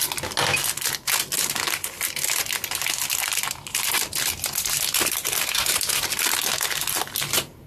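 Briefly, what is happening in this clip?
A thin clear plastic parts bag crinkling and rustling as fingers work it open and pull out a rubber model wheel.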